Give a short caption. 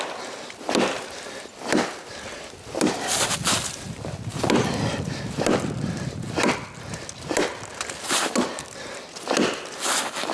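A mini parang chopping a frozen ash log.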